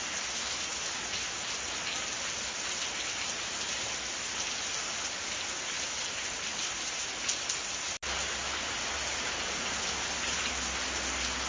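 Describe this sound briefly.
Steady rain falling, an even dense hiss.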